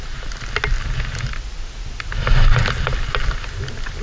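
Skis, ski boots and a pole crunching and scraping in soft snow as a skier shifts and turns on the spot: a few sharp crunches, busiest and loudest about two and a half to three seconds in, over a steady low rumble on the helmet-camera microphone.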